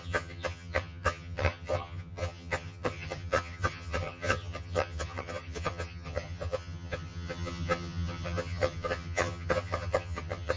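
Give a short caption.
Backyard chickens feeding: rapid, irregular tapping of beaks pecking at feed on the ground and feeder.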